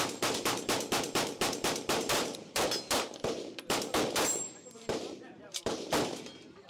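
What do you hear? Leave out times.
Rapid pistol gunfire from a handgun in a stocked chassis carbine.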